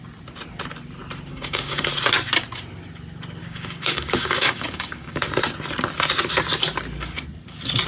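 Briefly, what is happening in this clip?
Photocards being handled and slid in and out of clear plastic binder sleeves: scattered light crinkles, scrapes and taps of card against plastic film throughout.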